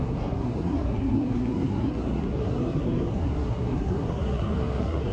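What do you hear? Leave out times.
MTR Tuen Ma Line electric train pulling out of an underground station behind platform screen doors. Its traction motors give a whine that climbs in pitch as it accelerates, over a steady rumble.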